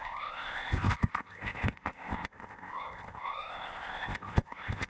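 Traxxas Slash RC truck's motor whining and rising in pitch as it accelerates, twice, over a low rush of tyres spraying through water on wet pavement. Several sharp knocks of the chassis bumping are mixed in.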